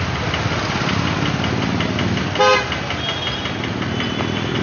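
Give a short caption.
Road traffic from inside the flow of vehicles: engines running steadily as motorcycles and scooters pass.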